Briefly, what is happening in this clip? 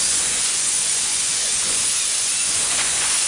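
Angle grinder with a cut-off disc cutting a steel bar: a steady, high-pitched grinding hiss.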